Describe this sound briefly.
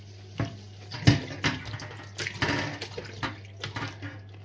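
Tap water running and splashing in a stainless steel sink as pieces of lamb tripe are rinsed in a metal colander and pot, with frequent sharp clanks and knocks of the pot and colander being handled. A steady low hum runs underneath.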